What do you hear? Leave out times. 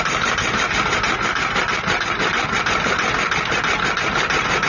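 Tractor-driven flywheel chaff cutter chopping green fodder as it is fed in: a fast, steady rasping chop.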